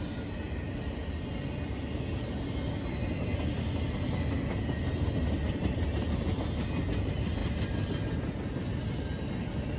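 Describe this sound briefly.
Double-stack intermodal freight train rolling steadily past, its container-laden well cars making a continuous rumble of wheels on rail with a light clatter.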